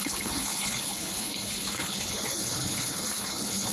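Gram-flour-battered potato fritters (pakoras) deep-frying in hot vegetable oil: a faint, steady sizzle with scattered small crackles.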